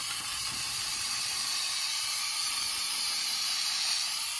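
Aerosol can of spray adhesive spraying in one long, continuous hiss.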